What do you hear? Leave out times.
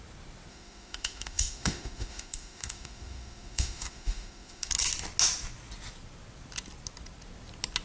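Plastic LEGO bricks and plates being snapped onto studs and handled: irregular sharp clicks, with a few louder snaps scattered through.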